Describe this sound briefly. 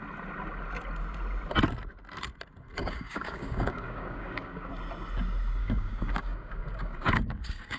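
Underwater sound of a scuba dive.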